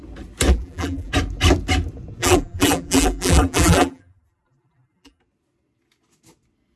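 Cordless drill-driver driving a screw to fix a metal angle bracket under a drawer corner, in about ten short trigger bursts roughly three a second, stopping just before halfway. A few faint clicks follow near the end.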